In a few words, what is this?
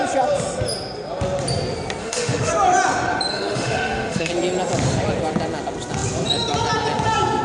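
buzzer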